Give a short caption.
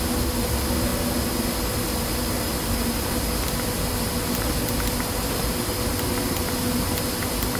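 Steady electrical hum and hiss of background noise.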